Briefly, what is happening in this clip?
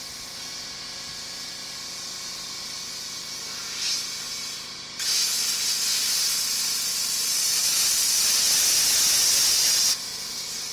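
Steel shell of a scroll compressor being cut.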